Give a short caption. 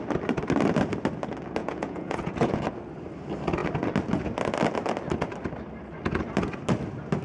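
Aerial fireworks display.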